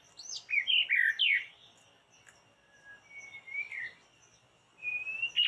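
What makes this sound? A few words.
songbird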